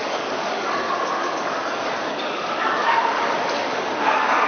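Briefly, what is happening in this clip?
A dog barking several times over the talk of people in the hall.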